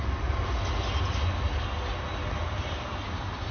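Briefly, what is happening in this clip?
Container freight train's flat wagons rolling past.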